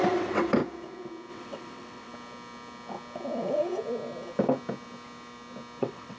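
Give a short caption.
A handheld electric tool held on transistor leads runs with a steady buzz.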